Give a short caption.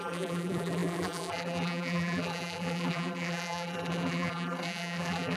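Classic racing motorcycle engines running on the spot, throttles blipped over and over.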